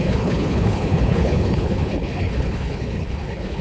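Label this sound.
freight train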